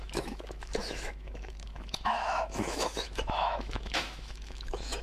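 Close-miked wet chewing and lip-smacking on braised pork knuckle, in irregular bursts, with squelches of the meat and skin being pulled apart by gloved hands. A steady low hum runs underneath.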